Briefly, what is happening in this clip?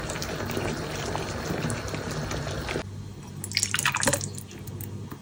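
Pot of green bean soup simmering, a steady bubbling hiss with small clicks of a metal spoon against the pot as it is stirred.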